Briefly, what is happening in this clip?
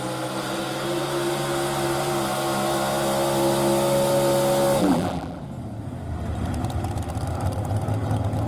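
Supercharged V8 of a modified 4x4 pulling truck running at full load as it drags the sled.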